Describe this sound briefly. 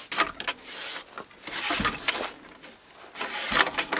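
Small hard objects being handled: irregular clicks, knocks and light rattles, some ringing briefly.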